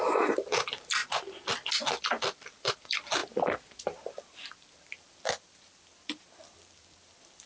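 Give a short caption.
Close-up eating of cold jjambbong noodle soup: sips of broth from a spoon.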